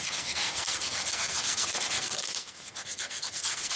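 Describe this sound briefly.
Packing tape being laid onto a foam wing and rubbed down by hand.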